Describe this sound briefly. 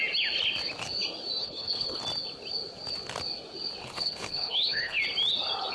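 Wild forest ambience: an insect trill pulses steadily at a high pitch throughout.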